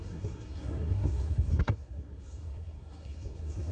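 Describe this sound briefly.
Mini excavator's diesel engine idling.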